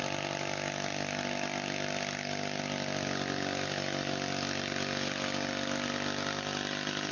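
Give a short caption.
Modified garden tractor engine running under load while pulling a weight-transfer sled.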